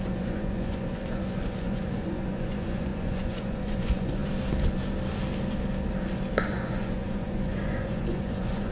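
Soft, faint scratchy rustling of hands moving close to the microphone, with one light click about six and a half seconds in.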